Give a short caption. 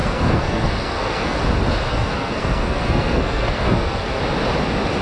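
Ocean surf breaking and washing below the pier, with wind rumbling on the microphone.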